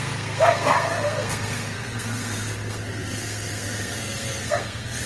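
A dog barking: two short barks about a second in and a fainter one near the end, over a steady low hum.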